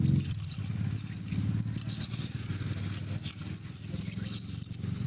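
A metal spoon scraping and clinking through stone aggregate and benzene in the metal bowl of a bitumen extractor, over the steady low running of an engine.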